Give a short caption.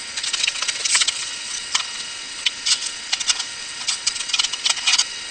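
Scattered sharp clicks and crackles from small objects being handled, over a steady hiss.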